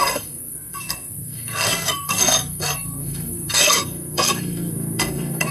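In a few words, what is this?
scraping tool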